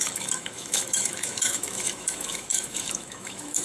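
A hand squishing and mixing raw small mola fish with spices, oil and a little water in a cooking pot: irregular wet squelches and clicks, several a second.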